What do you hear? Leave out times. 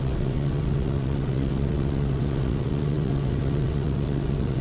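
Helicopter running steadily: engine and rotor noise as a constant loud drone, with a strong low hum and several fainter steady tones above it.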